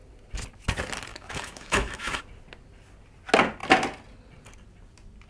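A paper instruction leaflet and small cardboard boxes being handled on a countertop: a few short spells of rustling with light taps.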